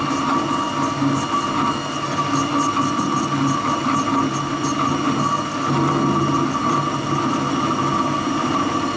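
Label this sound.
metal lathe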